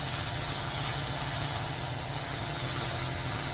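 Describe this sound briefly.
Handheld laser cleaner working rust off a steel chisel blade: a steady hum from the laser unit under a hiss from the beam striking the metal.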